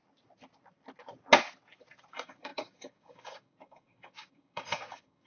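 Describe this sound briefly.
Trading-card pack wrappers crinkling and tearing and cards rustling as packs are handled and opened.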